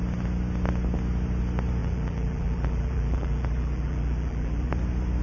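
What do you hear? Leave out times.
Steady low electrical hum with a faint hiss and a few faint ticks.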